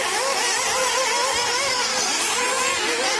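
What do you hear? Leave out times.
Several 1/8-scale nitro RC buggies racing together, their small two-stroke glow engines making a steady high whine, many overlapping engine notes rising and falling as they rev and back off.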